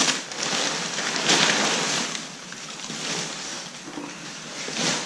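Plastic bags and crinkle-cut paper packing rustling and crinkling as they are pulled out of a cardboard box, loudest at the start, about one and a half seconds in, and again near the end.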